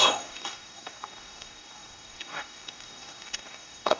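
Metal combination wrenches clinking as they are set down on a table, with a short metallic ring. Then faint scattered clicks of parts being handled, and one sharp click near the end.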